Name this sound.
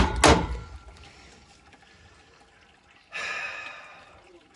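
hammering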